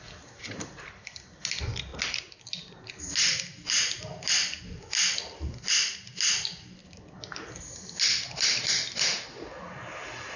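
A series of about a dozen sharp clicks and snaps over several seconds, in two groups, from handling small wiring parts at a motorcycle's handlebar switch housing.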